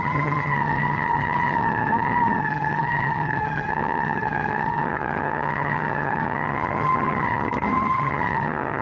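A siren holding a high note whose pitch wavers slowly, dipping a little and rising back. It sits over a steady low hum and hiss.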